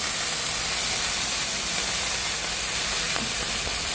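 Beef hamburger patties sizzling steadily as they sear in a hot, oil-free nonstick frying pan.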